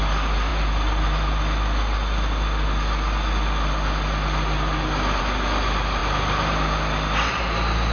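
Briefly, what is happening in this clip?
Diesel engine of a large John Deere four-wheel-drive tractor running steadily as the tractor moves slowly, a deep continuous rumble with three brief clunks.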